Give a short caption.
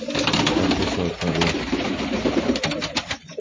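Domestic pigeons cooing repeatedly in the loft.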